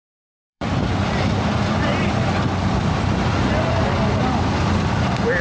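Silence for about a second, then farm tractor engines running steadily as the tractors drive past, with people's voices faintly behind them.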